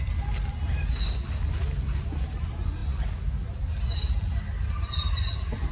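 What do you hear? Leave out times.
Wild birds chirping.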